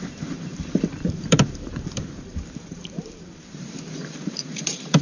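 Metal clinks and knocks as a wire-mesh fish basket and its chain are handled against the side of an aluminium boat, the loudest about one and a half seconds in and another near the end, over low background noise.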